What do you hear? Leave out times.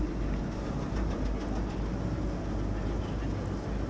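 Tour boat's engine running with a steady low rumble under a rushing noise.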